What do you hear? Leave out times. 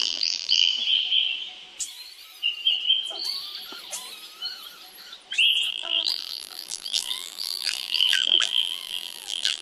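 Birds chirping and twittering, many short high calls overlapping with no pause.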